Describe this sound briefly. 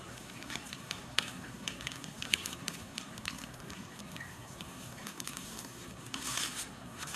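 Newspaper packing crinkling and rustling, with moss being handled, as a plant is unwrapped by hand.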